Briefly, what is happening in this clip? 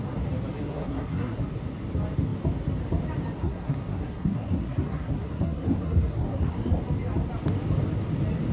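Electric commuter train running, heard from inside the carriage: a steady low rumble of wheels on the rails with small irregular knocks.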